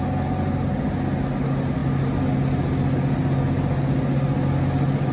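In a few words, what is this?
diesel locomotive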